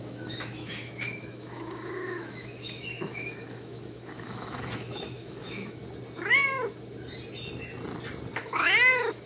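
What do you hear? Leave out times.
Domestic cat meowing close to the microphone.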